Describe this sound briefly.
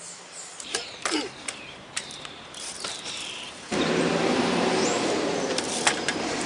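Trials bicycle hopping between rocks: sharp knocks and clicks as the tyres land on stone.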